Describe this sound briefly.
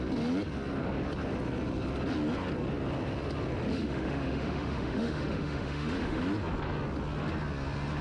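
Off-road dirt bike engine ridden hard on a trail, its pitch rising and falling with the throttle.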